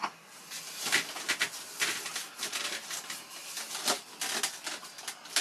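Hex screwdriver driving a screw that fixes the wing to the foam fuselage of a model jet, with irregular clicks and small scrapes as the screw turns and the foam airframe is handled.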